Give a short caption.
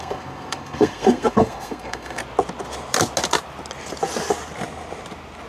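Clicks and knocks from hands working the lid and clips of a beehive before opening it.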